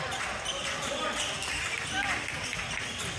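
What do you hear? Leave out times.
A basketball being dribbled on a hardwood gym floor during a game, with sneakers squeaking now and then and players' voices calling out, all echoing in a large hall.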